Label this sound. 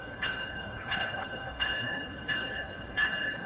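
locomotive bell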